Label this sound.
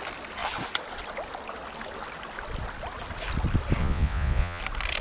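river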